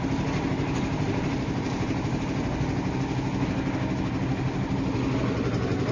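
Engine-driven concrete mixer running steadily, mixing a batch of grit, stone dust, cement and water for a concrete roof slab.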